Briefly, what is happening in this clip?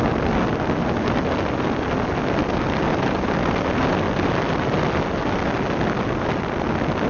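Steady rush of wind buffeting the microphone in an open-cockpit track car at speed, around 75 to 80 mph, with the car's engine and tyre noise running underneath.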